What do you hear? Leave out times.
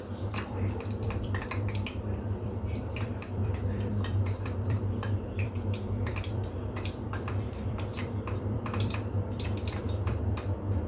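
Small clicks and taps of hands handling dough balls and a plate of sesame seeds.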